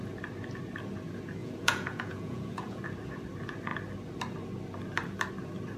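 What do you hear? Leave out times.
Metal spoon clinking against the inside of a small ceramic bowl while stirring a thick sauce into hot water.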